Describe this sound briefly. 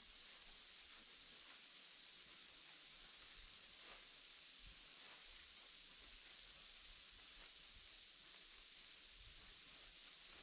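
Cicada chorus: a loud, steady, high-pitched drone.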